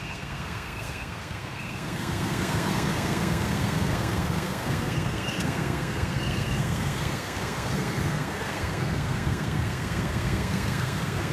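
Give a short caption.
City street traffic, mostly motor scooters with a few cars passing.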